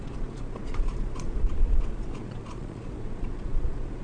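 Scattered soft clicks and ticks from a computer mouse scrolling and clicking, over low thumps and rumble, loudest about one and a half seconds in.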